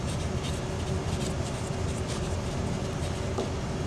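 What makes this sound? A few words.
applicator rubbing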